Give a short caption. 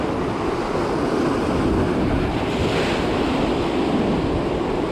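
Sea surf washing in on a rocky shore, with wind buffeting the microphone; the noise swells and eases as the waves come in.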